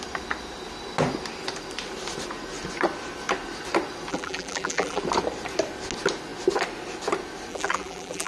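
Irregular light clicks and taps of hands handling the hard plastic of a Formlabs resin cartridge and printer, with a short scraping rustle near the end.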